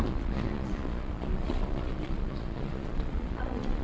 Truro, Cornwall, UK - Inside Truro Cathedral
Footsteps inside Truro Cathedral recorded binaurally.